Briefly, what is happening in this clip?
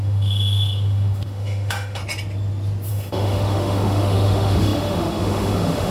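Clinks and taps of steel plates and utensils at an idli stall, over a steady low hum.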